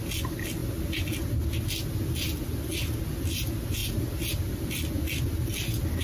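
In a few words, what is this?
safety razor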